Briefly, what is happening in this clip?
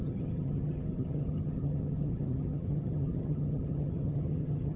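Steady cabin roar of an Airbus A320-232 in flight just after takeoff: its IAE V2500 engines and the airflow heard from a window seat, a low rumble with a faint steady hum.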